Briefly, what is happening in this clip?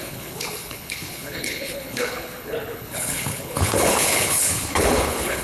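Goalball game sounds: the bell-filled goalball jingling as it is thrown and rolls across the hardwood court, with thuds of the ball striking the floor and players dropping to block.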